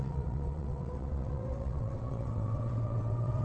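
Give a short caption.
Electric motors of a Stuttgart rack-railway car heard from the driver's cab.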